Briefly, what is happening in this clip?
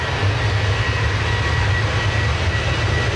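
Boeing 777 jet engines spooling up to take-off power.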